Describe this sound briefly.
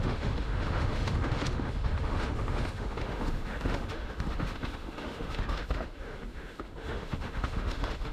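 Mountain bike riding fast down a rough dirt trail: steady low wind buffeting on the microphone, mixed with constant clatter and knocks from the tyres and bike over the ground.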